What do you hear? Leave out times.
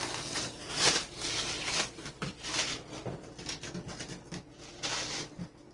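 Clear plastic protective film on a portable washing machine crinkling and rustling as it is handled and peeled, in short irregular bursts with quiet gaps.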